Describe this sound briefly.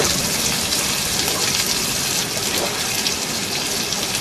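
Bacon and diced apples sizzling in a frying pan over a small campfire: a steady hiss with scattered small pops.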